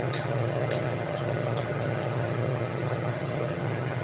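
Steady low electrical hum with a faint room hiss, and two faint clicks in the first second.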